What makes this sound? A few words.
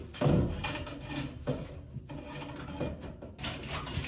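shower curtain rod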